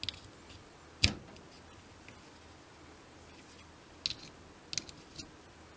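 Small clicks and taps of wire crimp terminals being pushed onto the terminals of plastic 12 V cordless-tool battery packs. Two louder sharp knocks come about a second in and near the end.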